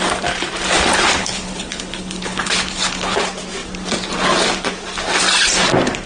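Cardboard shipping box and paper- and plastic-wrapped parts being handled: rustling and crinkling of the wrapping with scattered clicks and knocks as the box is tipped and the parts are taken out.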